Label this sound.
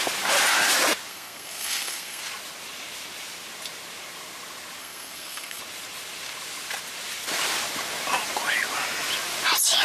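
whispering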